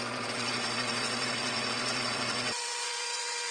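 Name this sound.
lathe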